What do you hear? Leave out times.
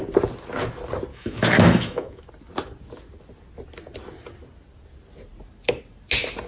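Hand saddle-stitching leather: thread drawn through the stitching holes of a leather bag handle, making faint rustles and small ticks.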